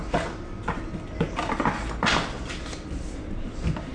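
Hands handling and opening a trading card box: light scraping and rubbing with scattered soft taps, and a sharper knock about two seconds in.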